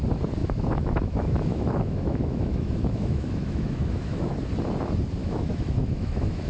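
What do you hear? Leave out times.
Wind buffeting the microphone in a steady low rumble, over small waves breaking and washing up on a sandy shore.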